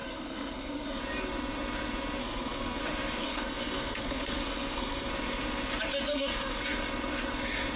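Ford Focus WRC rally car's engine idling steadily, heard from inside the cockpit after a crash into a tree, with two light knocks a little past the middle. A man's voice says "no" near the end.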